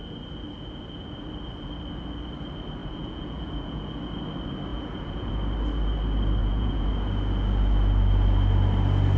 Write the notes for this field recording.
The arch into Ritterhof is closed by very impressive iron barred gates. One can only stand and look through while the traffic behind speeds past. An alarm rings forever. Two magpies fly over in silence.